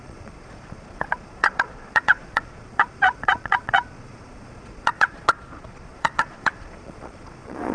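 Turkey calling: short, sharp notes in five quick runs of two to six notes each over about five seconds. A brief rustle near the end.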